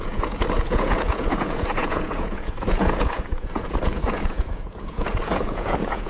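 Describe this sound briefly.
Mountain bike running down a rough dirt trail: tyres over roots and stones and the bike rattling and clattering in quick, irregular knocks, over a steady low rumble of wind on the microphone.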